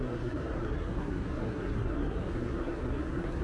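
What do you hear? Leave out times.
Steady city traffic rumble with a constant hum running through it.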